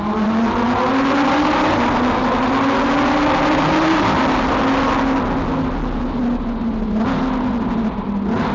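Lamborghini Huracán's V10 engine driven hard through a road tunnel: the engine note climbs in pitch for about four seconds, drops at a shift, then holds nearly level under load. Two brief sharp cracks sound near the end.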